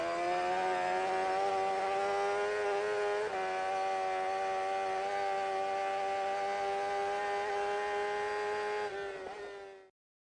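An engine held at steady high revs, its pitch climbing slightly at first and dipping once a few seconds in, then fading out near the end.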